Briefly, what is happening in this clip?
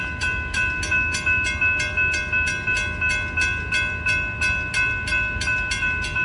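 Railroad grade-crossing warning bell ringing in fast, even strokes with the gates down, signalling an approaching train.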